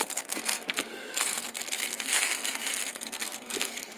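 Thin plastic packing bags crinkling and crackling as they are handled, a dense run of crackles with a short lull about a second in.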